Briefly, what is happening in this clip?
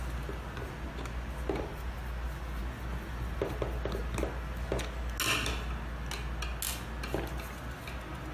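Scattered clicks, taps and clinks of a screwdriver, small metal bolts and the plastic housing of a KING-AIR KA-300AP air-line water separator against a hard tabletop as the unit is unbolted and taken apart. A handful of louder knocks stand out among them.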